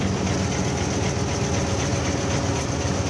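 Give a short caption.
Isuzu 10PD1 V10 diesel engine running steadily with the power take-off engaged, driving the hydraulic pump that raises the dump body, with a steady higher tone held over the engine sound.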